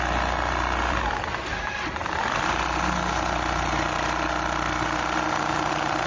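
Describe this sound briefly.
Richpeace large-size automatic sewing machine with rotary head stitching a feather duvet.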